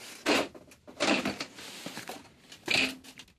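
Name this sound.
handling noise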